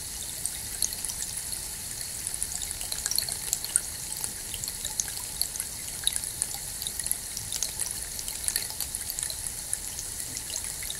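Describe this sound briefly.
Rainstick standing on end, its filling trickling down inside as a faint, steady patter of tiny clicks like light rain.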